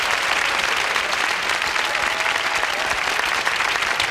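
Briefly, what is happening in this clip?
Comedy-club audience applauding steadily: a dense wash of many hands clapping at an even level.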